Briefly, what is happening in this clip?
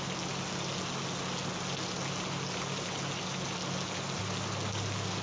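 Gentle rain falling steadily, with low steady tones droning beneath it: the video's added frequency tones.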